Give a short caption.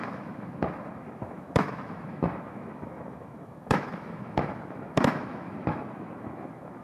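Aerial firework shells bursting in a steady barrage.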